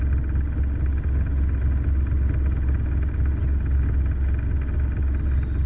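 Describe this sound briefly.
Robinson R22 helicopter's piston engine and rotor running steadily at climb power during takeoff, heard inside the small cabin as a loud, even drone with a deep rapid flutter.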